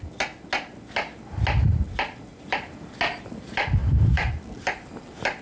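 Kitchen knife chopping watermelon on a cutting board: a steady run of sharp taps, about three a second. Two dull low thumps come about two and four seconds in.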